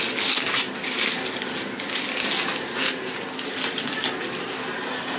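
Light, irregular crinkling and rustling of small laminated paper pictures being picked up and handled, a quick run of small crackles.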